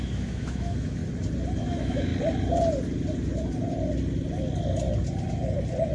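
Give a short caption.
Spotted doves cooing.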